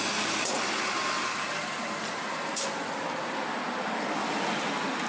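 Ryobi Bus city bus pulling away from the stop and driving off: engine and tyre noise loud as it passes close, falling off about half a second in as it moves away. A sharp click comes about half a second in and another two seconds later.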